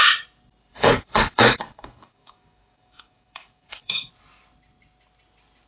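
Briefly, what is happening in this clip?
Kitchen utensils knocking and clinking against a glass mixing bowl.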